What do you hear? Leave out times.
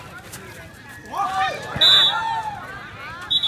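A volleyball being struck during a rally: a few sharp slaps of hand on ball.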